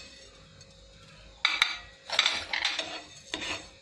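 Wooden spatula stirring cumin and sesame seeds as they dry-roast on a flat nonstick pan, a run of short scraping strokes starting a little before halfway in.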